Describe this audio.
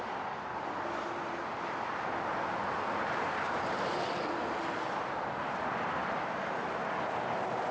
Soundscapes > Other
A morning recording of the M6 Motorway.